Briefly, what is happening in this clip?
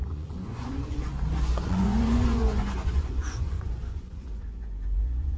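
Mercedes-Benz G-Class engine heard from inside the cabin.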